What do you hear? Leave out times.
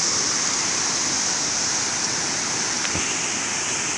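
Water pouring over a weir spillway and churning below it: a steady rushing noise.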